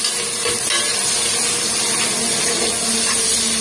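Small shallots and curry leaves sizzling in hot oil in a non-stick pot as a spatula stirs them, with two light clicks of the spatula against the pot about a second in.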